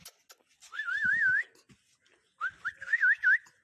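A person whistling to call a puppy: two short warbling whistle phrases about a second apart, each a quick run of up-and-down glides that ends on a rising note, with a few short clicks between them.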